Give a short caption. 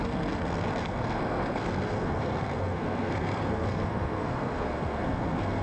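Steady running noise of a car heard from inside the cabin, its tyres rolling on a snow-covered road.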